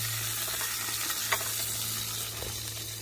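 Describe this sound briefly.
Food sizzling in a stainless steel frying pan on a portable gas cartridge stove, with a few sharp taps of a metal utensil against the pan.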